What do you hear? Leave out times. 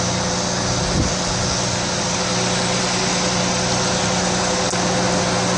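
Bus engine running steadily at low speed, heard from inside the cabin.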